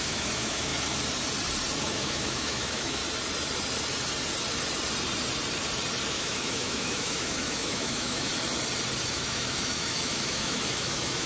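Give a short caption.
High-pressure washer jet spraying water onto and through a K&N performance air filter held in the hand: a loud, steady rushing hiss of spray that starts abruptly and holds throughout.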